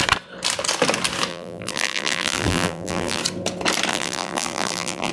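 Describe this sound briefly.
Handling noise of a hard drive being unwrapped and mounted.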